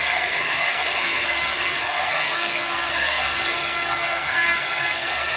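Handheld electric hair dryer running steadily, blowing air over a freshly bathed puppy's wet fur to dry it.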